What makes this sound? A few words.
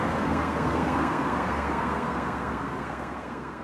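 road traffic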